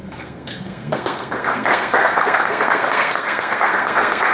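Audience applauding at the end of a poem, starting about a second in and quickly filling out into steady clapping from many hands.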